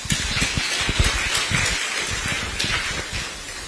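High-heeled footsteps on a hard stage floor, a run of short knocks, with a rustling hiss that swells and fades over about three seconds.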